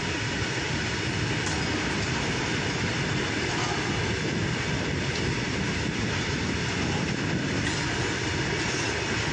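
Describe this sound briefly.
A loaded freight train's open wagons rolling steadily past: a continuous rumble of steel wheels on the rails, with a few sharp clicks now and then.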